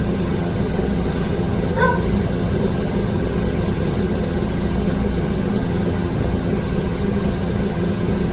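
A Chihuahua gives one short, high whine about one and a half seconds in, over a steady low hum.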